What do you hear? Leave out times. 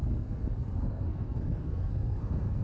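BMW boxer-twin motorcycle engine running on the road, under heavy wind rumble on the microphone.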